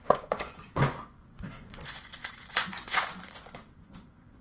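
Trading-card pack wrapper crinkling and tearing open as a pack of hockey cards is opened, with a few sharp handling clicks in the first second.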